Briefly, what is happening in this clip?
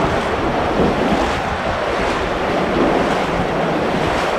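Steady rush of an underground cave stream flowing over rocks.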